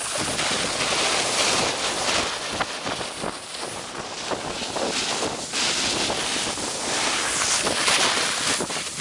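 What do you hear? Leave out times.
Wind rushing over the microphone of a camera moving fast downhill on skis, mixed with skis hissing and scraping over packed snow; the rush swells and fades with the turns.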